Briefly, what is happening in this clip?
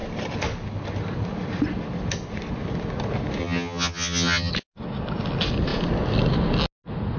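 Scattered clicks and scrapes from handling a plastic circuit breaker and its wires inside a metal breaker panel, over a steady low rumble.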